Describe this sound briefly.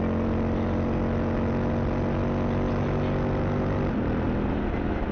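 Motorcycle engine running under way, its pitch climbing as it accelerates and dropping at each gear change.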